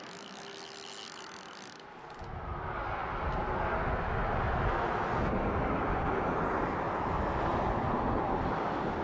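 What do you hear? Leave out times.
Steady outdoor rush of wind on the microphone and road traffic on a highway bridge.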